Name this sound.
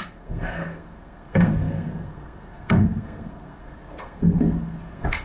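handling knocks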